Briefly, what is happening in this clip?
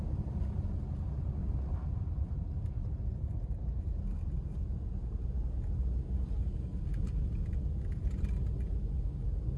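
Steady low rumble of a car driving on a snow-packed road, heard from inside the cabin: engine and tyre noise.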